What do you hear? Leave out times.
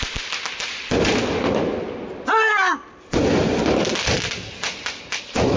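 Fireworks going off from a multi-shot aerial cake.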